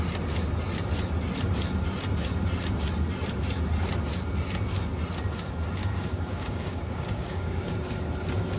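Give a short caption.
Automatic pre-coating film laminating machine running, printed sheets feeding across its conveying table: a steady mechanical hum with fast, even ticking on top.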